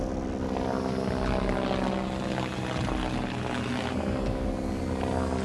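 Steady engine drone that starts suddenly and holds an even pitch throughout.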